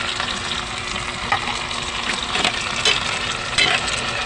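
Oil sizzling steadily as chopped tomato and other vegetables sauté in a pan, with four short sharp clicks spread through.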